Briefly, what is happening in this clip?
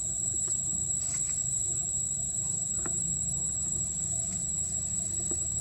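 Steady high-pitched drone of insects in the trees, over a low rumble.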